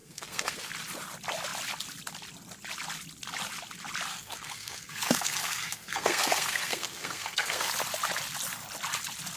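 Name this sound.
water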